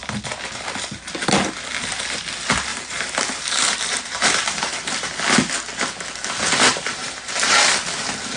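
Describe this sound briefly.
Plastic bubble wrap crinkling and rustling as it is cut open with scissors and pulled apart by hand, in irregular louder and quieter spells.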